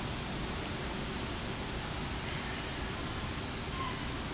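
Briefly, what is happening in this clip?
Insects droning steadily at one high pitch over a constant outdoor hiss.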